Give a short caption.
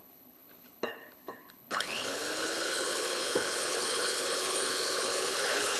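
A few light knocks.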